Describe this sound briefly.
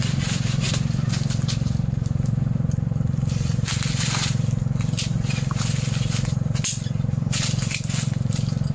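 Hand pruning saw cutting dead jackfruit branches.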